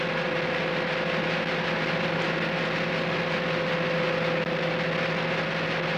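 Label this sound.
engine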